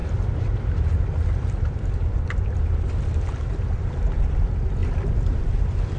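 Harbour waterfront ambience: a steady low rumble with water and wind. A faint short high sound comes about two seconds in.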